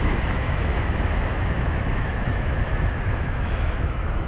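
Rushing wind noise on the mic of a moving motorcycle, with the Honda CB350 H'ness's single-cylinder engine running underneath. A faint whine slowly falls in pitch.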